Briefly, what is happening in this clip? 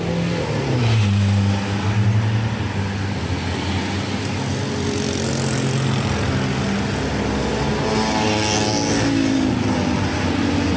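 Motor vehicle engine running at low speed.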